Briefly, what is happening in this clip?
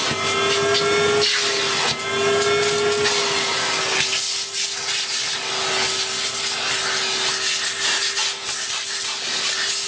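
Vacuum cleaner running with a steady whine that wobbles slightly in pitch, its plastic crevice tool sucking and scraping dust off plastic cyclone parts and a filter pad.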